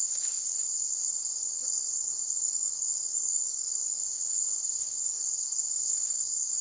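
A steady, high-pitched chorus of insects, like crickets, that neither starts nor stops.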